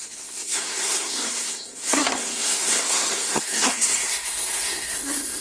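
Thin plastic bag crinkling and rustling as it is cut with scissors and pressed into a cardboard box as packing filler, with a few sharp knocks about two and three and a half seconds in.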